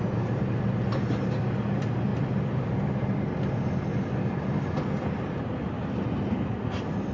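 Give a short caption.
Steady drone of a heavy goods truck's diesel engine and tyre and road noise, heard from inside the cab while cruising along an open road.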